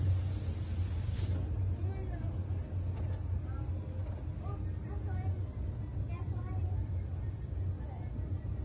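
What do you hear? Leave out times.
Electric rack railway railcar running along the rack track, a steady low drone of its drive and wheels heard through an open window.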